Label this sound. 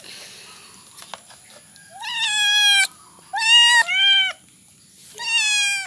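cat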